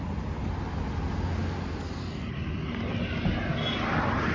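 Roadside traffic: a steady low rumble of passing vehicles, with one vehicle passing close and swelling up near the end.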